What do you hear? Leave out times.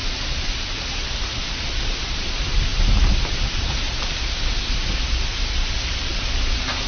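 Steady hissing noise throughout, with a few low thumps.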